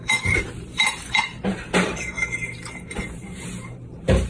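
Metal fork clinking and scraping on a plate while rice is scooped up: several sharp clinks in the first two seconds, then quieter scraping, and a dull thump near the end.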